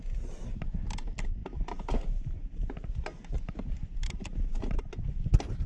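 Yeti SB5 mountain bike rolling fast over a rough dirt track: tyres crunching on dirt and loose stones, with chain and bike parts rattling in quick, irregular clicks. Wind rumbles on the camera microphone underneath.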